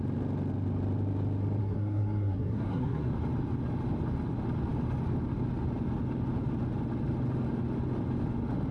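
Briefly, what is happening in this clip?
Motorcycle engine running steadily while riding on a mountain road.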